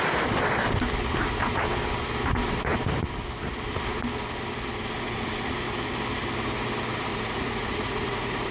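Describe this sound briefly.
Steady hum of a running film projector's motor and fan.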